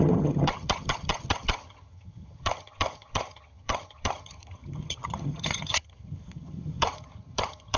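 Springfield XDm 5.25" 9mm pistol fired in fast strings of shots, several cracks about a fifth of a second apart, with short pauses between strings. The first shots come about half a second in, after a rushing noise of movement.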